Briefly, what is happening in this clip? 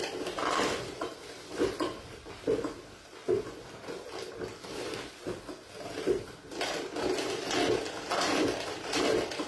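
Metal hand-cranked food mill (passaverdure) clanking and scraping in irregular knocks as cooked greens are worked through it.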